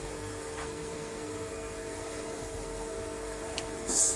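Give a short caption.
A steady electrical hum of aquarium equipment.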